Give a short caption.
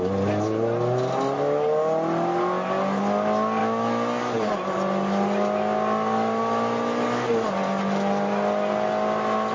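Volkswagen Golf II GTI 16V rally car's 16-valve four-cylinder engine heard from inside the cabin, pulling hard through the gears.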